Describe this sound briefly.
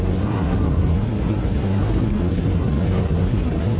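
Steady wind noise on the microphone of a camera mounted on the hood of a moving Honda S2000, with road noise from the car underneath, covering most other sound.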